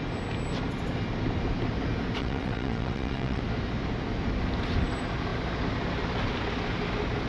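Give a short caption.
Tow truck engine running steadily at low speed while the wrecker creeps through a tight turn with a car on its wheel lift.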